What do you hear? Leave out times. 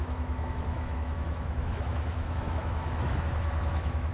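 Wind buffeting the body-worn action camera's microphone as a steady low rumble, over the rush of a shallow river riffle.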